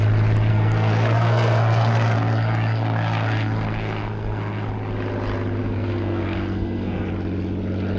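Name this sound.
hydroplane engine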